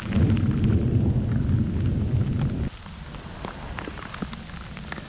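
Heavy rain pouring down. For the first three seconds a loud low rumble lies under it; then it cuts suddenly to a quieter, steady rain hiss with scattered drop ticks.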